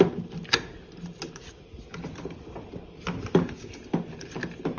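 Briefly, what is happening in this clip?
Irregular plastic clicks and knocks from a Samsung front-loader's drain pump filter cap as it is pressed in and twisted loose by hand.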